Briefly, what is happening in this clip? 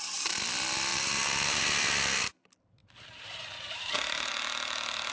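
About seven bursts of cordless power tools working softwood, each cut off abruptly: a cordless circular saw cutting a 45-degree brace from a 2x board and a cordless driver running long exterior screws through the brace into the bench leg.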